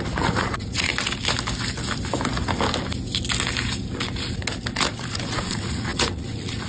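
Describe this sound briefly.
Blocks of dyed gym chalk being snapped, squeezed and crumbled by hand, giving a dense run of irregular crunches and crackles as they break down into powder.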